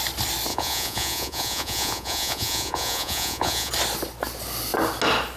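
Steel scraper blade rubbed back and forth flat on a 1,000-grit diamond sharpening stone under an MDF block, a faint scraping in quick, even strokes as the burr is honed off the blade's back. Two light knocks near the end.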